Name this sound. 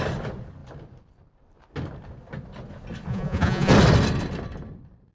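thuds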